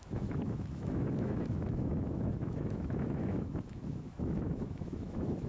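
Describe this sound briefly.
Wind buffeting the camera's microphone in gusts, with the dull thud of footsteps on the path underneath.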